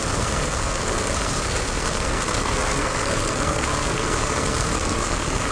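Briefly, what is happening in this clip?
Motorcycle running at a steady cruising speed, its engine a faint steady hum under a dense, even rush of wind noise on the microphone.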